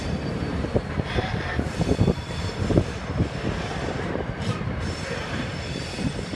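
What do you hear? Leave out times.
Pacific National 81 class diesel-electric locomotive 8102, with its EMD V12 two-stroke engine, pulling away with a loaded train.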